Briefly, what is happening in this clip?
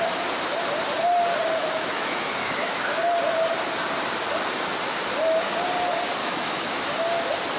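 Repeated hooting calls from a jungle animal.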